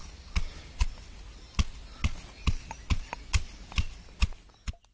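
Stone pestle pounding in a stone mortar, sharp knocks about two a second, stopping just before the end.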